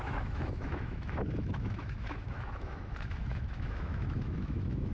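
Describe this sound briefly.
Wind buffeting a helmet-mounted action camera's microphone during a fast mountain bike descent, with the tyres crunching over loose rock and gravel and a steady string of knocks as the bike hits bumps.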